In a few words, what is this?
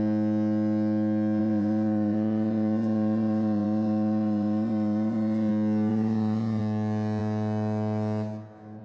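ship horn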